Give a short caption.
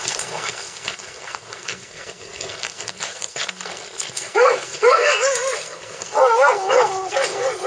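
Sled dogs in harness whining and yowling in wavering, high-pitched cries.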